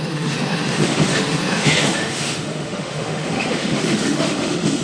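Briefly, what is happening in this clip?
Loud freight train of autorack cars passing close by, steel wheels rumbling and clacking over the rails without a break.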